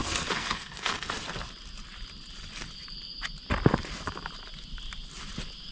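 Footsteps and rustling on the forest floor, a scattering of short clicks and crunches, over a steady high-pitched insect drone.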